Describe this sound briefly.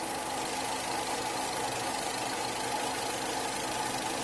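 Volkswagen Saveiro Cross engine idling steadily with a misfire. The cause is the number 2 spark plug wire leaking current (flash-over).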